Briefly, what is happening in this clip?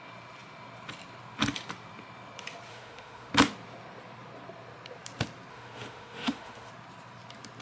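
A taped cardboard shipping box being handled by hand: scattered taps and knocks.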